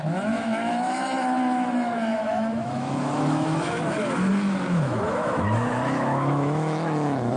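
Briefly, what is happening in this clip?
Rally car engine revving hard, its pitch climbing and dropping several times with sharp dips as the driver lifts off and changes gear, over the screech of skidding tyres.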